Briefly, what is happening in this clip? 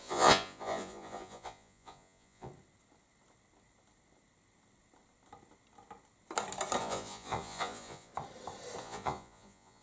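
Metal bench grinder parts being handled during disassembly: the housing, casting, tools and small parts knocking and clinking against each other and the bench.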